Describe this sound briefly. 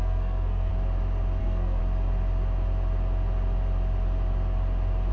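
Bobcat skid steer's diesel engine running steadily, heard from inside the cab: a constant low drone with a steady higher whine over it.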